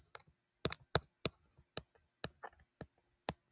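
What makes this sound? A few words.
stylus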